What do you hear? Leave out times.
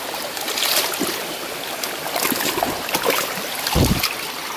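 Shallow, stony stream running.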